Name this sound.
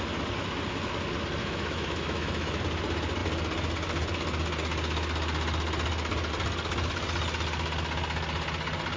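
tractor engine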